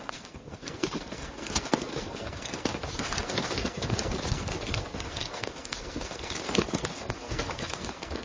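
Footsteps crunching over dry brush and twigs as someone walks toward the blast site carrying the camera, with irregular crackles and rumbling handling noise.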